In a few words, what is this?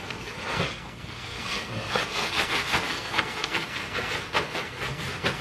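paper napkin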